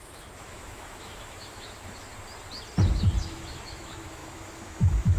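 Outdoor ambience with small bird chirps, broken twice by deep low hits, each made of two or three quick pulses: about halfway through and again near the end. A low steady hum comes in after the first hit.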